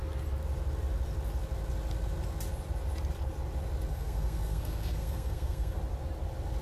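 Steady low rumble and constant hum of a passenger ferry's engines and machinery under way, heard inside the passenger lounge, with a few faint clicks.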